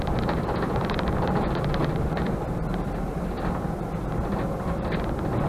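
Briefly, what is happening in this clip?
Mercedes-Benz Conecto city bus driving, heard from the driver's cab: a steady engine and road rumble that grows slightly louder.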